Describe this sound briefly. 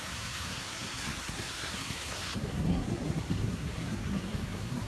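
Steady rain falling on standing flood water, with a low rumble of wind on the microphone.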